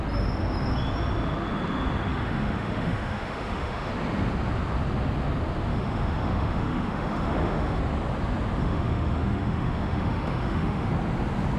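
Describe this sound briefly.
Steady city road traffic on a wet road: cars passing with tyre hiss.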